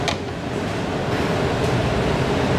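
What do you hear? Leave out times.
Steady hiss of commercial kitchen background noise, like a running exhaust fan.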